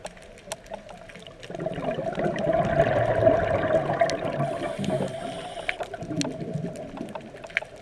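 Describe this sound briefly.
Scuba diver's regulator exhaling underwater.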